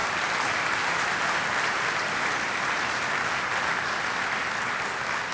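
Large audience applauding: steady, dense clapping that eases slightly near the end.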